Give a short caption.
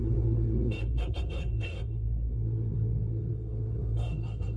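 A car engine running steadily close by, heard from inside a car stopped in traffic.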